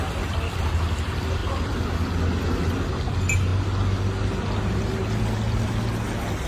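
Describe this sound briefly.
Water of a shallow stream flowing steadily over stones, a continuous rushing with a low rumble underneath.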